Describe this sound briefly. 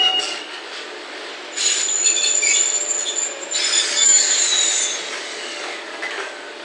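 Wheels of an EF66 electric locomotive squealing against the rails as it creeps through the yard.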